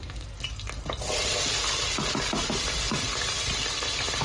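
A frying pan of hot vegetable oil sizzles, starting suddenly about a second in and going on steadily. Sharp clicks of a utensil against the pan sound over the sizzle.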